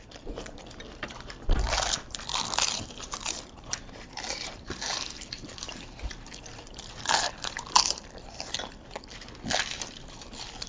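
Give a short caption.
Three people eating fuchka (pani puri) fast.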